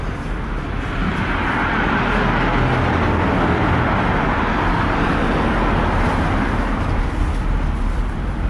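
Street traffic on a busy road: a vehicle passes close by, its noise swelling over a couple of seconds and fading away again, over a steady low rumble of traffic.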